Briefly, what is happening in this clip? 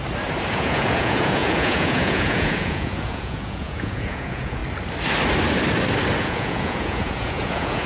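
Small sea waves breaking and washing up a sandy shore.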